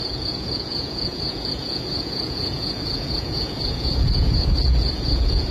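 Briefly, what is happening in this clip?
Insect trilling steadily on one high pitch in a fast, even pulse.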